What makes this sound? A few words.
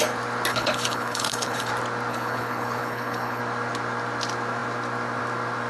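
bread knife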